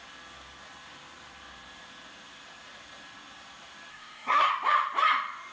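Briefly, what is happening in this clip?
Toy poodle barking at a Roomba robot vacuum.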